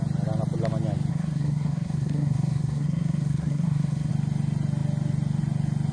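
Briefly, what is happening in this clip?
Steady low drone of an air blower feeding the aeration lines of a biofloc fish tank.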